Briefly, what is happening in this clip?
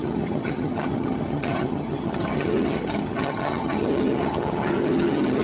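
Alpine coaster sled running down twin steel tube rails: its wheels rumble and clatter on the track with many irregular clicks.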